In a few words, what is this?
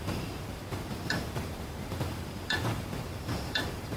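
dividers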